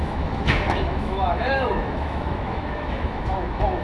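Strikes landing on Muay Thai pads held by a trainer, with a sharp smack a little under a second in and another near the end. A steady low rumble of traffic runs underneath, and short vocal calls come near the middle.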